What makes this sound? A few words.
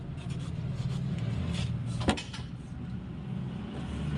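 engine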